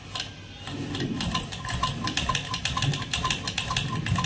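Domestic straight-stitch sewing machine sewing a test seam through a scrap of cloth, starting up about half a second in and running at a steady rhythmic clatter of about five stitches a second. It is a test of the stitch after the upper-thread tension spring has been reset.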